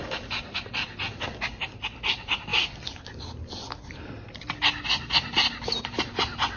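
Maltese dog panting fast and evenly, with a brief pause about halfway through.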